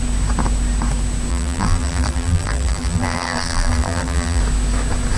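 Sheets of craft paper in a pad being handled and turned by hand: faint scattered light clicks and a brief papery rustle about three seconds in, over a steady low hum.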